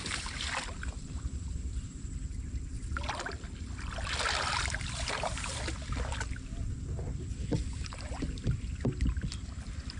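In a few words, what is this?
water splashing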